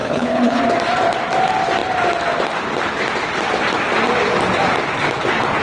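Spectators clapping: a dense patter of hand claps with some sharp single claps standing out.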